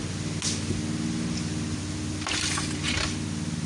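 Steady low hum with a few sudden sharp noises, the loudest about two and a half seconds in, followed by a brief rustle.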